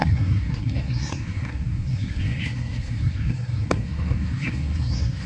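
A dog eating dry kibble from a plastic bowl: faint scattered crunches and clicks, the sharpest about three and a half seconds in. Small chirps, likely birds, sound now and then in the background.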